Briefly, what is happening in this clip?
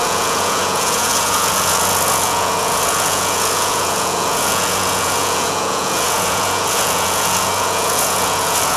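Vermeer SC502 stump grinder's engine running under load as its cutter wheel grinds into a Moreton Bay fig stump and its roots, with a dense hiss of wood chips and dirt spraying out. The sound is loud and steady, easing briefly a couple of times.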